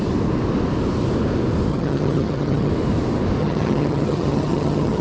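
Steady rush of surf on the beach mixed with wind on the microphone, an even, unbroken noise.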